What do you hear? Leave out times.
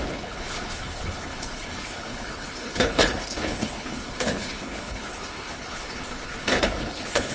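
Potato wedges frying in a saucepan of hot oil, a steady bubbling hiss, with a metal spoon and tongs clinking against the pan now and then as wedges are lifted out.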